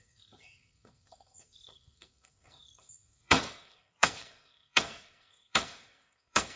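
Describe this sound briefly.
Hammer striking the door frame of a newly installed exterior door.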